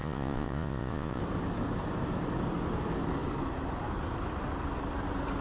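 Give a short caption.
Steady low engine rumble and traffic noise from motor vehicles.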